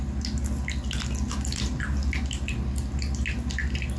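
Small tabletop rock fountain trickling faintly, with light irregular drips and splashes of water over a low steady hum. A single sharp click a little under two seconds in.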